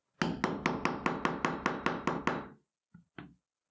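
A mallet tapping a metal hole punch about eleven times in quick, even succession, around five taps a second, driving it through a leather strap into a wooden block. Two faint clicks follow near the end.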